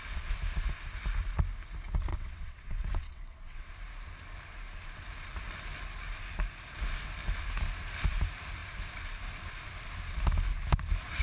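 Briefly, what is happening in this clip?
Downhill mountain bike running fast down a dirt trail: wind rushing and buffeting over the helmet-mounted microphone, with frequent rattles and knocks from the bike over roots and stones.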